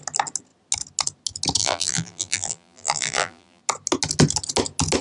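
Typing on a computer keyboard: two quick runs of keystroke clicks with a short pause between them, about halfway through.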